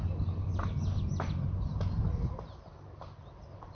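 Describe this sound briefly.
Hoofbeats of a Friesian stallion on a sand arena.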